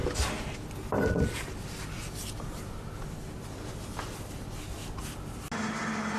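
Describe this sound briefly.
Floured hands rubbing and handling dumpling dough on a silicone baking mat.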